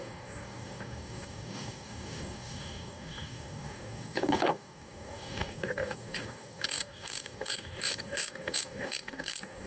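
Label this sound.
ratchet wrench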